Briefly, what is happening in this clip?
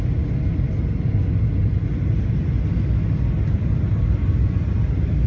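Steady low rumble of a Boeing 737's wing-mounted jet engines and airflow, heard inside the cabin by a window over the wing, with a faint steady whine above it.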